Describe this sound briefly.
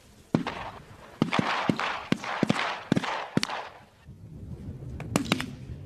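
Several shotguns firing at incoming ducks over decoys.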